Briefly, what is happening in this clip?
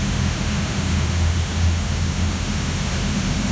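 Steady loud roar of copper smelter furnace-hall machinery: a constant low hum under an even hiss, with no break.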